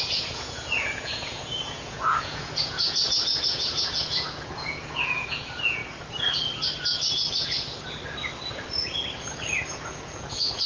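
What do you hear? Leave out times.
Wild birds calling in the mangrove canopy.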